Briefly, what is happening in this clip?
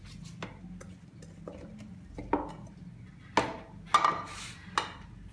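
Chopped apple pieces tipped off a plate into a plastic storage box.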